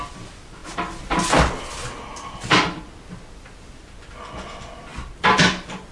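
A porcelain toilet tank being lifted off its bowl: a few short clunks and knocks of ceramic and handling, the sharpest about two and a half seconds in and again about five and a half seconds in.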